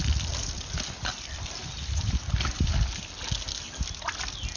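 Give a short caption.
Water from a hose splashing onto a baby elephant's head and into a mud puddle, with irregular wet slaps and squelches as the elephant shifts and gets up in the mud.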